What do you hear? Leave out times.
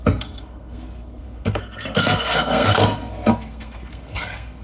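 Metal cookware and utensils clanking and knocking in a kitchen.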